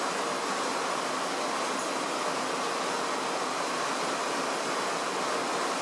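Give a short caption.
Steady din of factory machinery and ventilation on a laminating production floor: a continuous noisy hum with a few faint steady tones.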